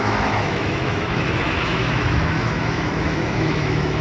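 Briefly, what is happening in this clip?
Road traffic: a steady low rumble.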